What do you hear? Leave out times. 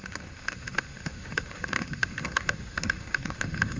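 Heavy rain: a dense, irregular run of sharp raindrop ticks close by, over a steady low rumble.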